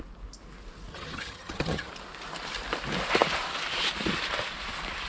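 Fir branches rustling and dry twigs cracking and snapping as someone moves through them. It starts with a few sharp cracks, then swells into busier rustling, loudest about three seconds in.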